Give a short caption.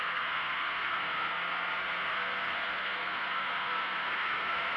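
Steady rush of wind and tyre noise on a camera mounted low on the outside of a moving Toyota GT86, with the car's flat-four engine running faintly beneath.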